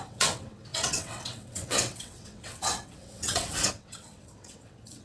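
Cutlery scraping and clinking against plates as noodles are eaten, in short separate strokes, falling quiet for the last second or so.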